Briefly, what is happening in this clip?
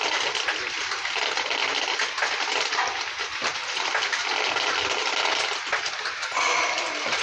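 A steady crackling hiss with many small ticks scattered through it.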